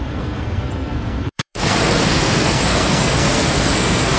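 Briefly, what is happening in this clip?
Rushing water of a large waterfall heard from a distance, a steady low rumble.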